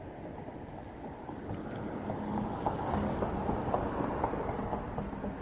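A car passing on the road close by, its tyre and road noise swelling and then fading.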